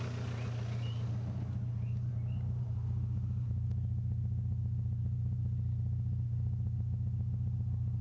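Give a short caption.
Toyota 4A-GE 20-valve Blacktop 1.6-litre four-cylinder engine starting after a couple of sharp clicks.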